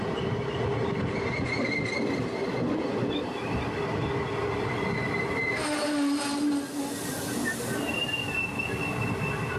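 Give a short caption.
Train wheels rolling slowly on rail.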